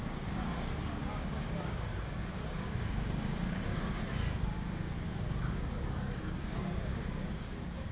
國慶黃昏市場, Banqiao Dist., New Taipei City - Evening market
in the Evening market, Traffic sound
30 April, 17:03